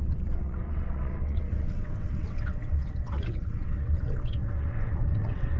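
Water lapping and gurgling against a small boat's hull, with small splashy ticks, over a steady low rumble and a faint hum.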